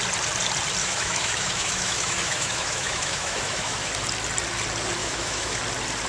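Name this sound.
stream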